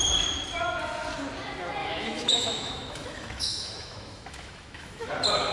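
Rubber dodgeballs bouncing and knocking on a wooden gym floor, with short high-pitched sneaker squeaks several times and players' voices, echoing in a large hall.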